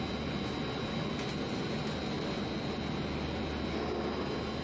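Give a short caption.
Steady, loud drone of an ammonia refrigeration plant's running machinery, electric-motor-driven centrifugal pumps among it.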